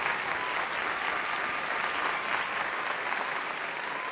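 Large live audience applauding, with whistles over the clapping.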